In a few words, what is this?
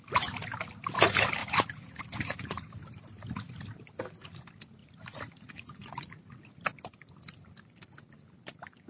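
fishing tackle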